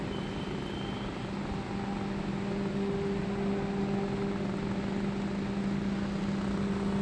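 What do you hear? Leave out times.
Steady rush of churning white water across a channel, under a constant low mechanical hum.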